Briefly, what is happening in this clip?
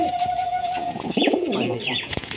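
A flock of Murshidabad giribaz high-flyer pigeons cooing, many calls overlapping without pause, with scattered short clicks among them.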